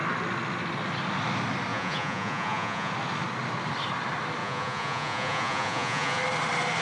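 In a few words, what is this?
chicken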